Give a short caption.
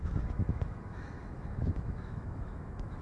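Steady low rumble of wind on the microphone mixed with the noise of city traffic far below a high rooftop.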